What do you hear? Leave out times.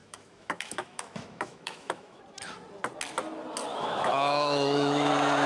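Table tennis rally.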